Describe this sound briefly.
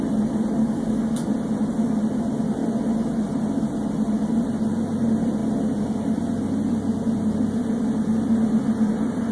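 Steady drone of vehicle engine and road noise picked up by a police car's dashcam while following slowly behind traffic, with a constant hum underneath.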